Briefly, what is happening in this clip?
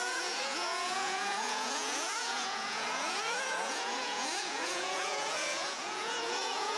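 Several 1:8 scale nitro off-road RC buggies racing together, their small engines whining and revving up and down constantly in overlapping pitches.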